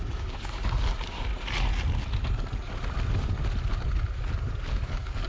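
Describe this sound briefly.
Mountain bike rolling along a stony gravel track: tyres crunching and the bike rattling over loose rocks, under heavy wind buffeting on the camera's microphone.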